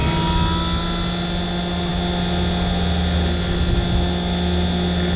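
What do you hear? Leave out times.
Align T-Rex 550 electric RC helicopter flying fast passes, a steady high whine from its motor and rotor blades, the pitch dipping and recovering a few times as it goes.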